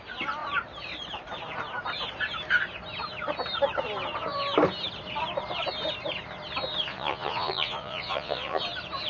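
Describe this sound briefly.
Native chickens clucking and calling.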